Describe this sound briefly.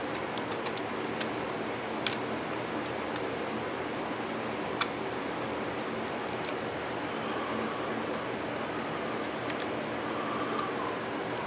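Scattered small clicks and taps of a screwdriver on the screws and housing of a Singer 306K sewing-machine motor being screwed together, over a steady low hiss.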